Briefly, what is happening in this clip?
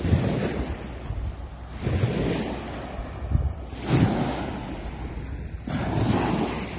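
Small waves washing in and out on a gravel beach, with wind buffeting the microphone; the wash swells and falls back several times.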